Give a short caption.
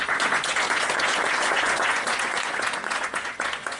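A crowd of seated guests applauding.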